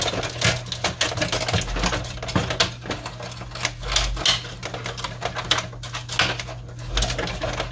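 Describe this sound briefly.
Irregular plastic clicks, snaps and rattles from an Epson WF-2650 inkjet printer's casing and internal parts being handled and pried loose by hand.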